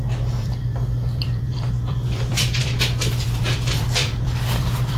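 Close-up wet chewing and lip-smacking of a person eating a cheesesteak sandwich. From about halfway in it becomes a quick run of short sharp smacks and clicks, over a steady low hum.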